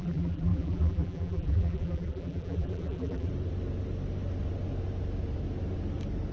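Bus engine running, a steady low drone heard from inside the bus cabin.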